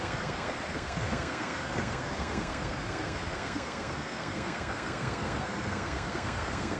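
River water rushing steadily over a small waterfall and rapids. It fades out quickly near the end.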